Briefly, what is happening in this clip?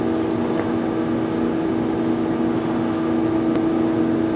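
Steady mechanical hum with several held low tones over a faint even hiss.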